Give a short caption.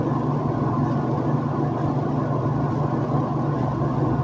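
Steady, unchanging mechanical hum with a strong low drone and a fainter higher whine.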